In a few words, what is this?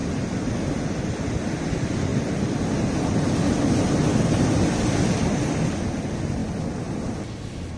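ocean waves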